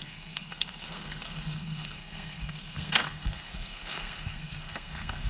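Steady high-pitched insect drone from the forest, with dry leaf litter rustling and crackling and one sharper crunch about two and a half seconds in.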